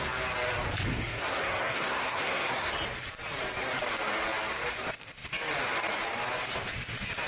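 Stick welder's electrode arc crackling and hissing while tacking steel scrollwork to a gate frame, in short runs broken by brief gaps about every two seconds.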